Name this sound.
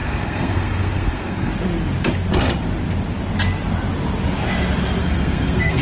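car tailgate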